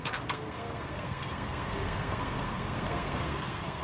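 Steady rushing of a stove burner's flame under a pan of egg curry that is bubbling at a simmer.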